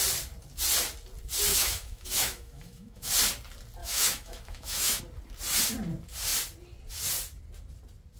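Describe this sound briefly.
Straw hand broom sweeping a woven floor mat.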